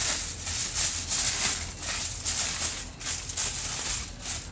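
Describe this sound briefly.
Aluminium foil crinkling and rustling in irregular crackles as it is folded and wrapped around roast meat by gloved hands.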